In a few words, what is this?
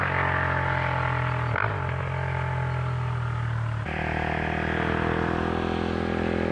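motorcycle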